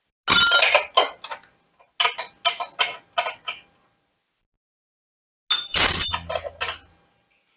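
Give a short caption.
Wrenches clinking and ticking on metal as the 13 mm chain-adjuster lock nuts on a motorcycle swingarm are loosened. Runs of light clicks.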